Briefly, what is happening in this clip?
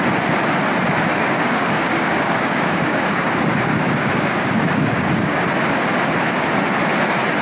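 Ocean surf breaking and washing up a beach: a steady rushing wash of waves.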